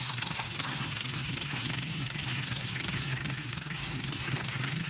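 Engine of a motorized outrigger passenger boat (bangka) running steadily, a constant low drone with a steady hiss over it.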